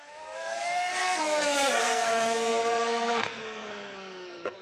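Race car engine at high revs, accelerating with two quick gear changes. It lifts off sharply about three and a half seconds in, then its pitch slowly falls, with a few sharp pops near the end.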